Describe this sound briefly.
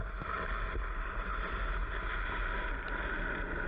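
Muffled underwater water noise picked up by a camera submerged in a pond, a murky, rumbling wash with a few sharp knocks from the housing being handled or bumping against stems.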